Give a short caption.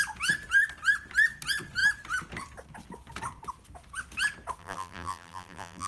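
Young standard poodle puppies yipping and whimpering in short, high-pitched calls.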